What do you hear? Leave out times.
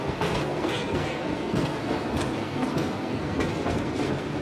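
Narrow-gauge steam train running, its carriages rumbling with the wheels clicking over the rail joints.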